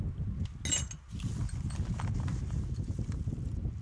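Rough, crackling rustle of a padded mail envelope being rummaged through, with a single sharp clink of metal engine parts about a second in.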